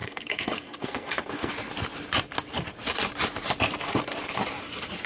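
Cardboard box being roughly torn and pried open by hand: irregular ripping, crackling and rustling of paperboard.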